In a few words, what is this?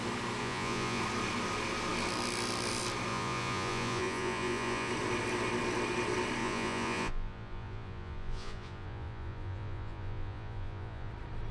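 metalworking tools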